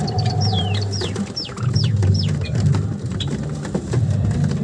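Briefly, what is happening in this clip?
Java sparrows chirping.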